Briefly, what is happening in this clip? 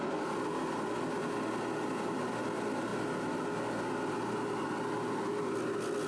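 Bench grinder with a wire wheel running at speed, a steady loud hum.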